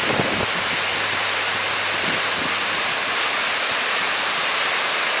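Waterfall's steady roar of white water pouring over rock and churning into the pool below.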